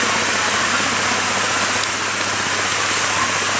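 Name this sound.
river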